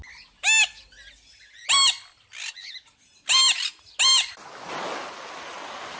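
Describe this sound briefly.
A series of short animal-call clips cut one after another.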